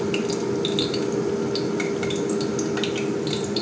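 Chicken frying in hot cooking oil: a steady sizzle with small scattered crackles, over a faint steady hum.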